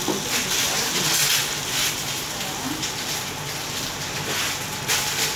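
Steady hiss from coconut milk heating over fried tuna in a pot, with two brief clinks, about one and a half seconds in and again about five seconds in.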